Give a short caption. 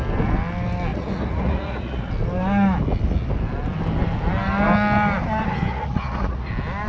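Herd of beef cows and calves mooing, many calls overlapping. A few calls early on.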